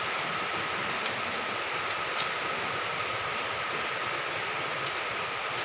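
Steady rushing noise with an even, unbroken high-pitched tone through it, and a few faint ticks.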